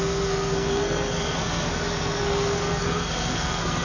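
Steady low drone of fire apparatus engines running at a fire scene. A single steady higher tone rides over it, breaking briefly and stopping about two and a half seconds in.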